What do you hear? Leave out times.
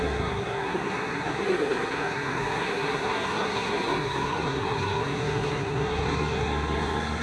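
Kubota M6040SU tractor's diesel engine running steadily under load as it pulls a rear rotary tiller through paddy mud, with a whine that wavers slightly in pitch.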